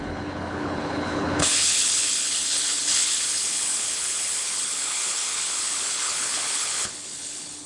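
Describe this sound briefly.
Cutting torch hissing in long bursts as it cuts the leading edge off a mixer's steel auger screw.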